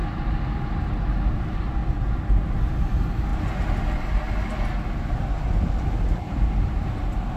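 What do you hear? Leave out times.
Jeep Wrangler driving on a road, heard from inside the cabin: loud, steady road and wind noise over a deep rumble.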